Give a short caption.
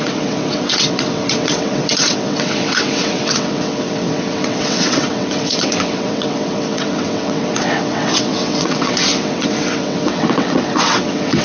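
Origami paper being folded and creased by hand against a tabletop: scattered crisp crackles and light taps, busiest in a few short spells, over a faint steady hum.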